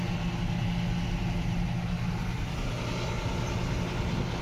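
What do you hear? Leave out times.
John Deere 6155R tractor's six-cylinder diesel engine running steadily, heard from inside the cab.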